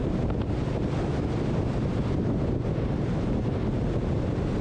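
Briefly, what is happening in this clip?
Indian Scout Sixty's V-twin engine running at a steady note while riding, mixed with wind buffeting the microphone.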